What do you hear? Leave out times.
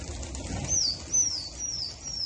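Racing pigeons cooing softly.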